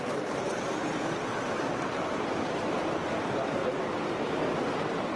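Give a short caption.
Gauge 1 model train running on the layout: a steady rushing clatter of its wheels on the track, mixed with exhibition-hall hubbub.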